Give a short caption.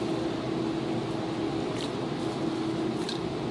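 Cooking at a fried-chicken stall: oil bubbling and sizzling in a cauldron, with frequent clinks of tools.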